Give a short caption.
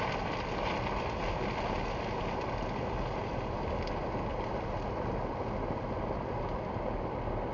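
Hot cooking oil in an overfilled propane turkey fryer erupting as a frozen turkey is lowered in.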